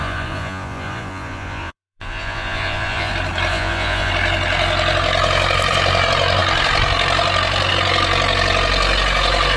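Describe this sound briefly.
Heavy diesel truck engine running, a steady low rumble with a wavering higher whine that rises and falls.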